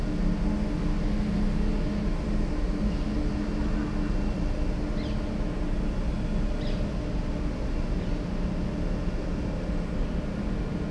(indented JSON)
{
  "title": "DB area, Krefelder Wall, Köln - ventilation noise pattern",
  "date": "2017-05-10 20:30:00",
  "description": "interfering ventilation drones\n(Sony PCM D50, Primo EM172)",
  "latitude": "50.95",
  "longitude": "6.95",
  "altitude": "54",
  "timezone": "Europe/Berlin"
}